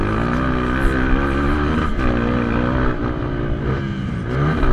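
Honda XR250 Tornado motorcycle's single-cylinder four-stroke engine heard from on board while racing on a dirt track, its pitch rising and falling as the throttle is worked. It eases off briefly about four seconds in, then picks up again near the end.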